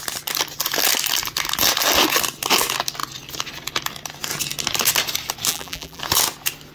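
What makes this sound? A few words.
foil wrapper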